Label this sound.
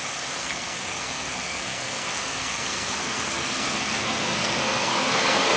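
car engine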